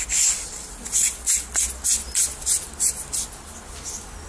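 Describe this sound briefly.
Convoy M4U aluminium flashlight being twisted in the hands, its parts screwing together: a string of quick scratchy clicks and rubs from the metal threads.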